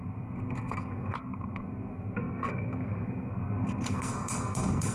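Gas hob's spark igniter clicking rapidly, about four to five clicks a second, starting about three and a half seconds in, over a steady low hum. A few scattered knocks come before it.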